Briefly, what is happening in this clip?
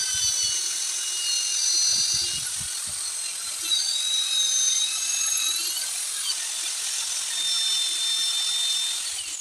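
Electric hand drill drilling into a broken bolt sheared off in an engine block.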